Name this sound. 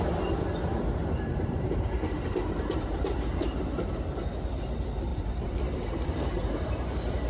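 train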